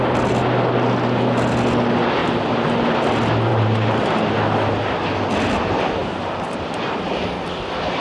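Lockheed C-130J Super Hercules transport's four turboprop engines and propellers droning loudly in a low flyby. The propeller hum drops in pitch as the aircraft passes, loudest about halfway through, then fades slightly.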